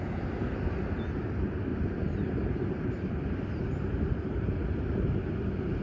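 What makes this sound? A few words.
outdoor ambience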